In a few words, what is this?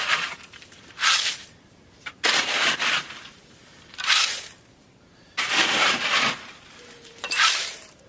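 gravel raking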